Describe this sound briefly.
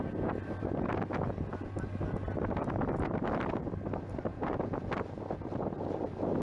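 Wind buffeting the microphone over the rush and splash of water along the hull of a small wooden boat under way.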